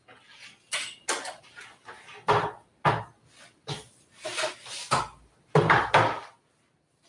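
Household objects being picked up, shifted and set down on shelves: an irregular run of knocks, clatter and rustling, with the loudest knocks about five to six and a half seconds in.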